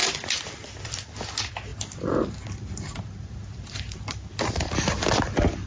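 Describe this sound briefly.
Soft rustling and scuffing of a cat shifting on a rug and grabbing a plush toy.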